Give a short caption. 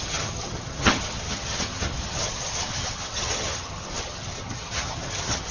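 Thin plastic food bags crinkling and rustling in bursts as they are filled with stewed cabbage, squeezed and pressed flat, with a few sharp knocks.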